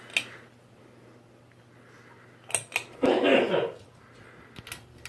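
Pull-chain switch of a Westinghouse ceiling fan clicking as the chain is pulled: two clicks near the start, two more around two and a half seconds in and a few near the end. A brief louder noisy sound with a falling tone comes just after the middle.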